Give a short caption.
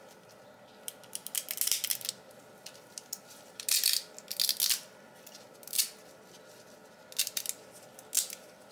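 Cured resin support structures being snapped and crackled off a resin 3D print by hand.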